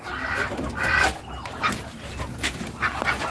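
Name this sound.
chicken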